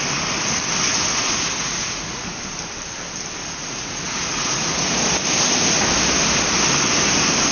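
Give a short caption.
WashTec SoftCare 2 Pro car wash in its brush-wash cycle: rotating brushes scrubbing the car under water spray, a steady rushing hiss of water.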